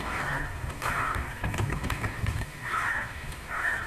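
Sharp keyboard and mouse clicks as figures are entered in a spreadsheet. Behind them, a bird gives four harsh calls, each under half a second.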